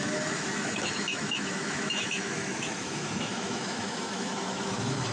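Steady street noise of traffic and engines, with a few short clinks a second or two in.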